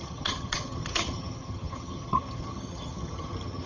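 A man drinking from a can: a few faint sharp clicks of gulping and handling, three in the first second or so and one more a little past halfway.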